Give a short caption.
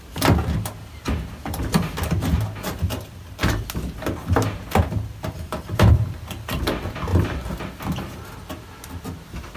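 Rubber door seal of a Bosch/Siemens washing machine being worked by hand into the groove of the front panel: irregular soft thumps, knocks and rubbing as the seal lip is pressed in around the door opening.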